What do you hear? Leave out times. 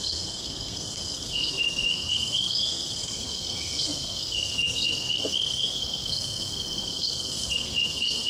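Evening wildlife chorus.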